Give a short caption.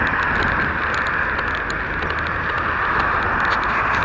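Minerva mountain bike being ridden with the camera fixed to it.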